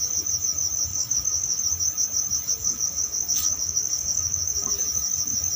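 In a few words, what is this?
insect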